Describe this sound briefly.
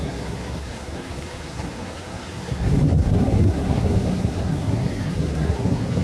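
Heavy rain and gusting wind ahead of a hurricane, heard through window glass.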